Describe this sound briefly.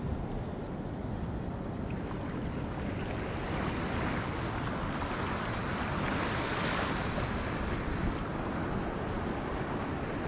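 Wind buffeting the microphone over small waves washing onto a sandy shore.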